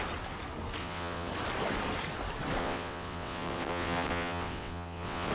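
Sea waves washing on a beach, with wind buffeting the microphone; the rush swells and eases every couple of seconds.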